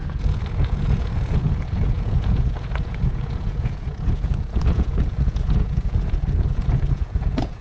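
Wind buffeting the microphone of a bike-mounted camera while a bicycle rolls over a loose gravel forest track, with scattered crackles and clicks from stones under the tyres. The noise drops away right at the end.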